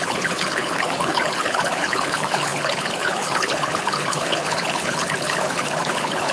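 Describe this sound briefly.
Shallow stream trickling over stones, a steady rushing hiss.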